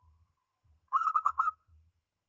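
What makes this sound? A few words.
dove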